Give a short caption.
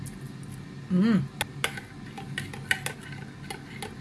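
A metal spoon stirring a thick sour cream sauce in a glass bowl, clinking and tapping against the glass in irregular sharp ticks.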